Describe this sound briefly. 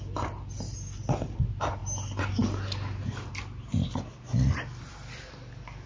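A dog 'talking': a string of short, low vocal noises.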